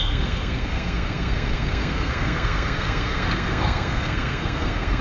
Tamsui Line, Taipei - Walking beneath the track
Walking beneath the track, from Minzu W. Rd. to Yuanshan Station, Binaural recordings, Zoom H4n+ Soundman OKM II